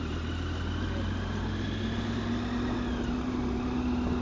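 Triumph Tiger 800 XRx's three-cylinder engine running on the move, with wind and road noise. A steady higher hum joins about two seconds in.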